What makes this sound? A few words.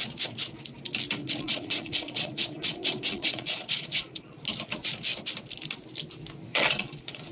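ratchet wrench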